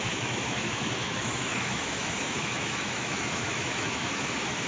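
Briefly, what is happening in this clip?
Heavy jets of water gushing steadily from several large pump outlet pipes and crashing into a river channel, with the pump machinery running underneath.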